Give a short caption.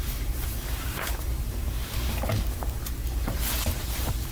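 A few short knocks and clicks.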